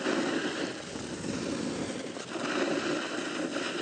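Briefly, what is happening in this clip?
Snowboard edge carving through groomed snow.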